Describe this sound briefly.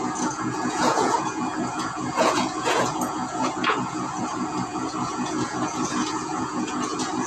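A nylon sling bag being handled: its fabric rustling and its straps and buckles clicking now and then as it is adjusted and pulled on.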